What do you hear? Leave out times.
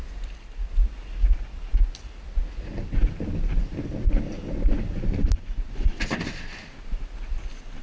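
Sit-on-top kayak and paddle on fast floodwater.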